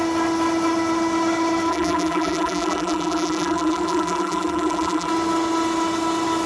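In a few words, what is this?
drill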